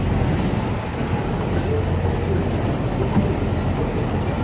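Steady low rumble of motorboat engines out on the canal, with faint voices and a few faint, high rising chirps.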